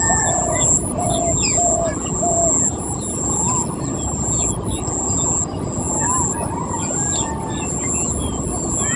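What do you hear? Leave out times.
Birds calling.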